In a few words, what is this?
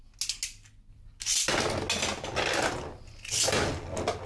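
spinning top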